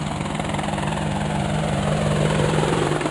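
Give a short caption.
Quadcopter drone rotors buzzing steadily.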